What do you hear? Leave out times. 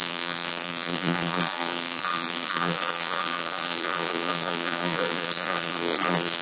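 Irregular small clicks and taps of a screwdriver and wire ends being worked into the terminal screws of plastic modular switches on a wiring board.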